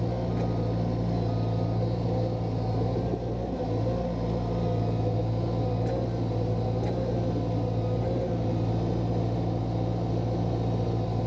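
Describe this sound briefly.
Engine of a small tracked digging machine running steadily at working speed, heard up close from the operator's seat, with a few brief wavers in its note as the machine is worked.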